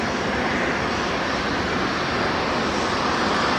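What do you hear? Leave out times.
Aircraft engines running.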